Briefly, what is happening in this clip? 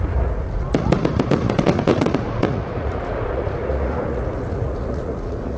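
A No. 8 senrin-dama firework shell breaks with a loud bang and a low rumbling echo.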